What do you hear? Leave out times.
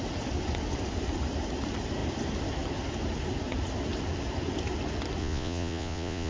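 Steady rain pattering on wet leaves, with scattered drop ticks, over the low, even rush of river water running over rocks.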